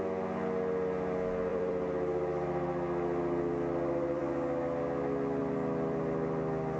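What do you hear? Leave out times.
Carter type 1H two-headed air raid siren running on its Brook Motors three-phase electric motor: a loud, sustained wail of several tones sounding together, the pitch drifting slowly down.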